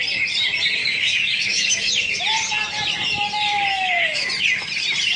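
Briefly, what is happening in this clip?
Many caged greater green leafbirds (cucak hijau) singing at once in competition: a dense, continuous chorus of rapid high chirps, trills and whistles, with a few slower lower gliding calls now and then.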